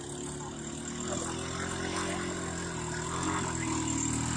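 Side-by-side utility vehicle's engine running as it drives through mud, a steady drone that slowly grows louder as it comes nearer.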